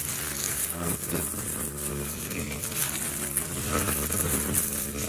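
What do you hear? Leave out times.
Two-stroke engine of a wheeled push-type string trimmer running steadily while cutting grass with its nylon line, heard from a distance.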